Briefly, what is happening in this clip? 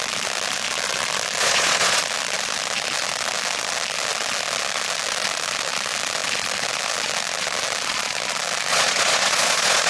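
Fireworks ground fountains spraying sparks with a steady, dense hiss and crackle.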